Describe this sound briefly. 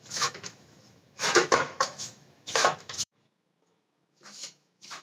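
Stiff whole-wheat dough being kneaded by hand in a stainless steel bowl.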